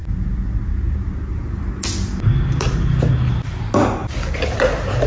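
Handling noise from a Garmin Forerunner 965 smartwatch and its cardboard box on a wooden table: a sharp click a little over one and a half seconds in, then several softer knocks and rustles as the watch is set down and the box moved.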